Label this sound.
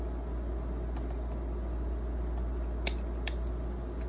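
phone case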